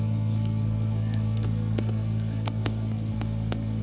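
A steady low mechanical hum, with a few faint sharp clicks scattered through it.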